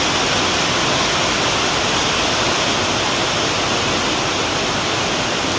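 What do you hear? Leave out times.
Rain falling steadily, a continuous even hiss with no breaks.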